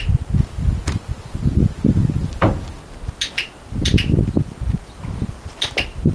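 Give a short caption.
A horse's hooves stepping up onto and shifting on a step-up horse trailer's floor: irregular dull thuds, with a few sharp double clicks now and then.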